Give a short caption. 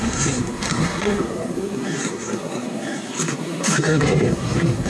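Lauser Sauser alpine coaster sled running along its steel rail, wheels rumbling and rattling with frequent small knocks.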